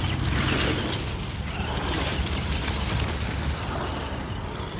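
ECX Amp MT electric RC monster truck driving over grass and dry fallen leaves: a steady noisy hiss with scattered clicks and crackles.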